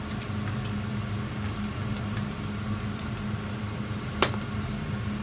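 Steady kitchen background hiss with a low hum running under it, and two sharp knocks about a second apart near the end as objects are handled on the counter.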